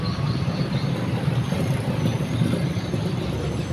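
Dense motor-scooter traffic: many small motorbike engines running as they pass, making a steady, unbroken drone.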